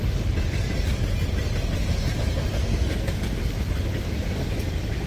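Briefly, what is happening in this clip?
Freight cars of a CSX manifest train rolling past at trackside, a mix of tank cars, steel coil cars, a gondola and covered hoppers: steady, loud rumble of steel wheels on rail.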